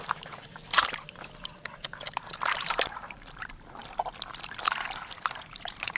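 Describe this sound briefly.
Water sloshing and splashing in a plastic basin as live catfish thrash and hands move them about, in irregular bursts.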